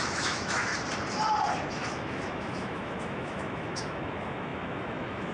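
Low, steady background hiss, with a brief faint voice-like sound about one and a half seconds in.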